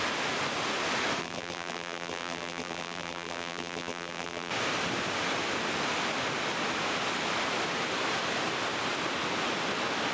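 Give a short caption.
Steady roar of Iguazu Falls and the churning whitewater below it, a constant rushing noise without letup.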